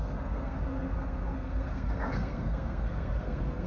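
Rail wagons loaded with wheelsets rolling slowly along the track behind a ChME3 diesel shunting locomotive: a steady low rumble, with a brief higher note about two seconds in.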